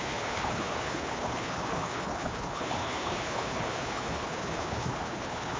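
Air-resistance flywheels of several Concept2 indoor rowing machines spinning under steady rowing, a continuous whooshing rush.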